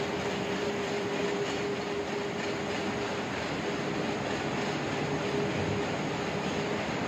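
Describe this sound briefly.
Poultry slaughter and evisceration line running: overhead shackle conveyors and rotary evisceration machines make a steady, loud mechanical clatter over a constant hum.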